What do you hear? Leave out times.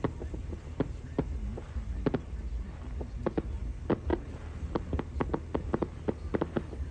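Aerial fireworks shells bursting in a rapid, continuous series of sharp bangs and crackles over low booms.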